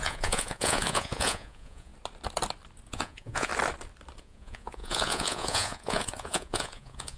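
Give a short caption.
Foil potato-chip packets crinkling as they are handled and shaken out, with chips pouring onto a plate.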